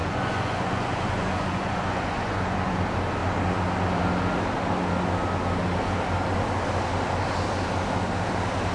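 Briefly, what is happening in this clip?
Diesel freight locomotives running.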